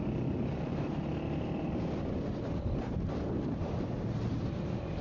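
Steady loud rumbling noise, mostly wind buffeting the microphone, with no distinct blasts or impacts.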